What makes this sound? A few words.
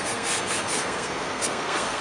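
paintbrush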